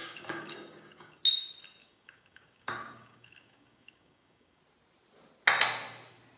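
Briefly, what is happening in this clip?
Irregular sharp metal clinks and knocks as the cutting plate and knife are taken off an electric meat grinder's head and handled, with silent gaps between.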